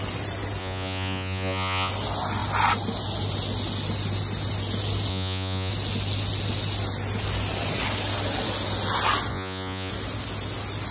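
Garden hose with a pistol-grip spray nozzle spraying water onto composite decking and metal patio furniture, a steady hiss of spray, hosing the deck clean. It cuts off abruptly near the end.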